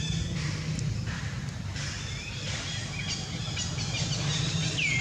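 Outdoor ambience of small high chirps, like birds calling, over a steady low hum. About five seconds in, one loud, short, high call slides down in pitch.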